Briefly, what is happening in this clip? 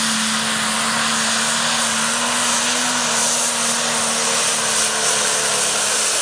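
International pulling tractor's turbocharged diesel engine running flat out under load as it drags the weight-transfer sled down the track, loud and steady, its pitch holding nearly level.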